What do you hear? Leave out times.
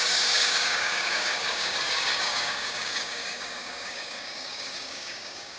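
Helicopter climbing away after takeoff.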